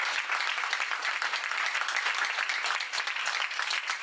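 A small audience applauding, a steady patter of many quick hand claps.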